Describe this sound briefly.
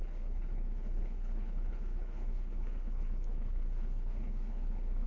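City bus running.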